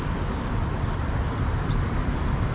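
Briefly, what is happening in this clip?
Steady low outdoor rumble with wind buffeting the microphone; no distinct event stands out.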